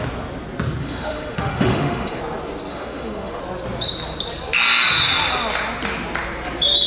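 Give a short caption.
Gymnasium sound of a high school basketball game: voices of players and spectators echoing in the hall, and a basketball bouncing on the hardwood floor.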